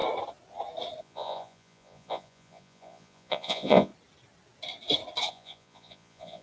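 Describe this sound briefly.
Handling noises of craft materials on a work table: irregular rustling and crinkling in short spells.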